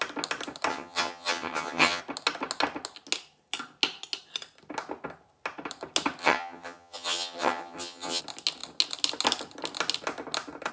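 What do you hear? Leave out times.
A metal utensil clinking rapidly against the inside of a glass mason jar as liquid is stirred briskly, with a few short pauses.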